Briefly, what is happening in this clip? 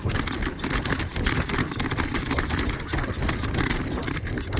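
Mountain bike riding fast down rocky dirt singletrack: continuous tyre rumble with constant clattering and rattling of the bike over stones.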